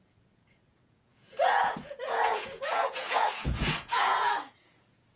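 A person screaming and yelling without words in a string of loud bursts starting about one and a half seconds in, with a heavy thump partway through, as if struggling or being attacked.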